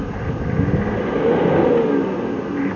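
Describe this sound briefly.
Engine of a 4x4 working slowly through deep ruts and potholes.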